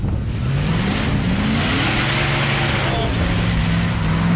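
Dodge Ram pickup's engine revving up as the truck accelerates, its pitch rising for about two seconds, then dropping at a gear change about three seconds in and holding steady.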